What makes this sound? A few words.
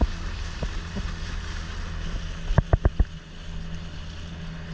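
motorboat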